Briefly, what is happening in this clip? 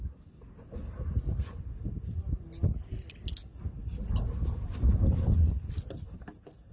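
Handling noise from a handheld camera being gripped and moved, low rubbing and bumping against the microphone.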